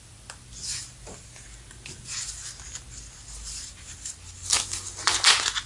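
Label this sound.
paper pages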